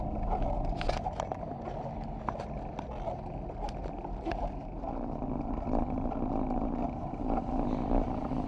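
Rolling bicycle noise picked up by a bike-mounted camera: a steady tyre-on-road rumble with scattered rattling clicks as the bike rides over cracked tarmac.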